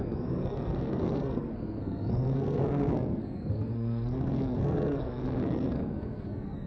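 Electric motor and propeller of a Durafly Tundra RC plane in flight, picked up by a camera mounted on the plane: a whine that rises and falls in pitch, over a steady rush of air.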